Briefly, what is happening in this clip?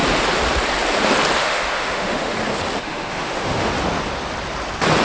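Small waves breaking and washing up a black volcanic-sand beach: a steady rush of surf that swells and ebbs.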